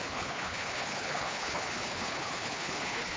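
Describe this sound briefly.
Rushing water of a mountain stream, a steady hiss from low to very high pitch.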